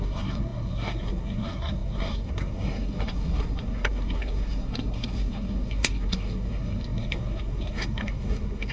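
Close-up chewing of fast food with small wet mouth clicks, over a steady low hum. Near the end come a few crinkly clicks of a foil-lidded dipping-sauce cup being peeled open.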